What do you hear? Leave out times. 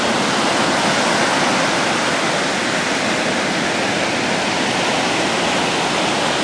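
Ocean surf breaking and washing up the beach: a steady, even rush of noise with no letup.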